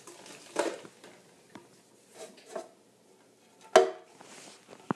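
A clear plastic tub being handled on a countertop: a few light clicks and rustles, then a sharp knock about four seconds in as it is gripped and lifted, followed by a short scraping hiss.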